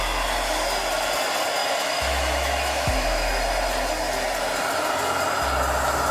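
Vega Pro Touch hand-held hair dryer (1800–2000 W) running steadily, a continuous rush of blown air.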